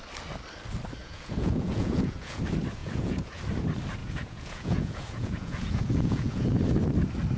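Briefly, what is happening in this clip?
Footsteps swishing through tall grass.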